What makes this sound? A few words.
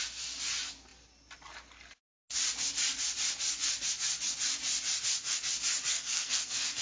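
scrub brush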